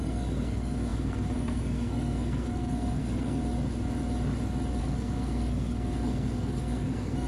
Sound effects > Other mechanisms, engines, machines
MOTRSrvo-Samsung Galaxy Smartphone, CU Servo Motor, Desk, Raise Nicholas Judy TDC
A desk servo motor raising.
desk, motor, Phone-recording, raise, servo